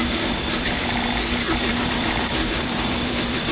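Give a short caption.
Graphite pencil scratching faintly on paper in quick clusters of short strokes, drawing light spiky zigzag lines.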